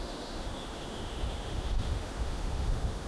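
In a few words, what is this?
bird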